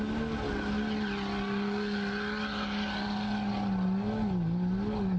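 An SUV's engine running hard at high revs as it plows through a mud bog pit, over a rush of churned mud and water. About four seconds in the revs dip and surge a couple of times, then fall away near the end.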